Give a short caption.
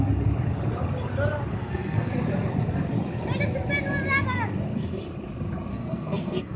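A steady low engine-like rumble, like traffic, with indistinct background voices.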